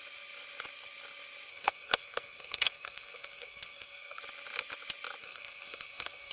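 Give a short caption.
Scattered small clicks, taps and rustles of gloved hands handling electrical wire and a screwdriver while wiring breaker and inverter terminals, over a faint steady tone.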